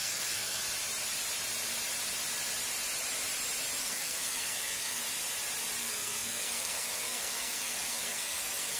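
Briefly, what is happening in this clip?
Stand-mounted diamond core drill running steadily as its core bit grinds a large hole through a masonry wall.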